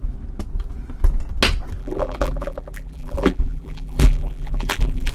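Sharp plastic clicks and knocks, about half a dozen spread over several seconds, with light rattling of small parts: a plastic compartment organizer of small screws being handled and put away on the workbench.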